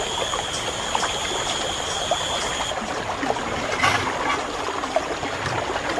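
Swollen river water flowing and trickling steadily. A thin, steady high whine sits over it and stops abruptly about three seconds in.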